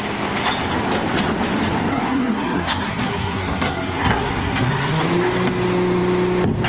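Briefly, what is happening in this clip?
Battle Motors LET2 rear-loader garbage truck's engine idling.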